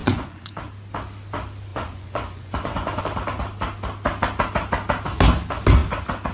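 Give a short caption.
A kitten playing on a bed.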